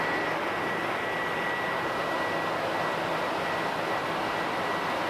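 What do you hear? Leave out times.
Industrial production machinery running in a factory hall: a steady loud roar with a constant high-pitched whine held on one note.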